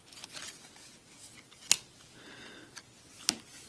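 Trading cards being handled and flipped through by hand: quiet rustling of card stock with a few sharp clicks. The loudest click comes about two seconds in and another about three and a half seconds in.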